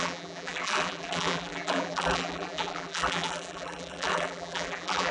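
Irregular metal clanks and knocks of a steel sliding server rail being worked against the rack post to get its front latch to lock into place. There are about ten knocks, and the first is the loudest.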